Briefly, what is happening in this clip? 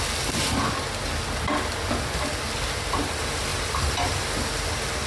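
Grated apple sizzling in a non-stick frying pan while a spatula stirs and scrapes through it.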